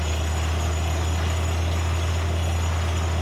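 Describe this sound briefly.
Truck-mounted borewell drilling rig running steadily while drilling, a constant deep engine hum under a wash of machine noise.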